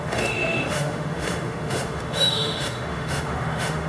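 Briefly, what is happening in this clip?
Scissors cutting through coat fabric along a curve.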